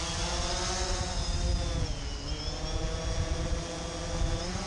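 DJI Phantom quadcopter's propellers whirring up in pitch as it lifts off, then buzzing steadily as it climbs and hovers. The pitch dips about two seconds in and rises again near the end, over a low rumble.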